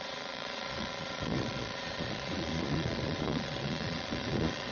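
Wind buffeting an outdoor microphone in three gusts, about a second and a half, three and a half, and four and a half seconds in, over a steady hiss and hum that holds several fixed tones.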